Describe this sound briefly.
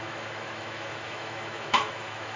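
Vegetables frying with a low steady sizzle in a metal kadhai.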